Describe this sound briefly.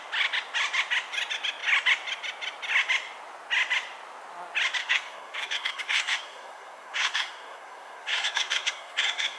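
Acorn woodpecker calling.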